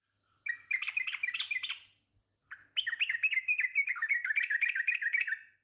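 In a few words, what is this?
bulbul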